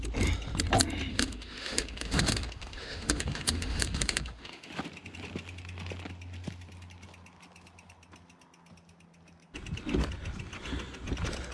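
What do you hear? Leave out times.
Mountain bike being pushed on foot up a steep forest track: the rear hub's freewheel ratchet clicks rapidly and the bike rattles, with scuffing footsteps.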